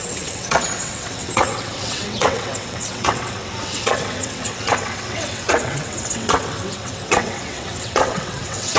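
A marching drum struck in a slow, steady beat, one crisp stroke a little more than once a second, keeping time for marching, over a faint murmur of voices.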